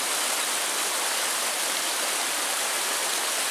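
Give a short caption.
A small rocky river running over a short cascade of shallow rapids, a steady, unbroken rush of water.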